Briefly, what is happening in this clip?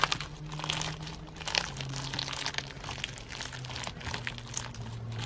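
Clear slime mixed with snowflake-shaped sequins being squeezed, stretched and kneaded by hand. It gives an irregular, steady stream of crunchy crinkling crackles as the sequins rub and fold together.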